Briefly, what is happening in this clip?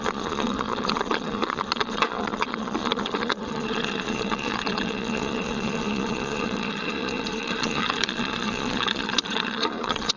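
Mountain bike ridden fast over a dirt forest trail, heard from a camera on the bike: a continuous rumble of tyres and frame with frequent small rattles and clicks.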